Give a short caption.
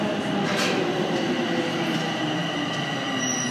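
Bombardier Toronto Rocket subway train pulling into the station and slowing to a stop, its whine falling steadily in pitch over the rumble of the wheels.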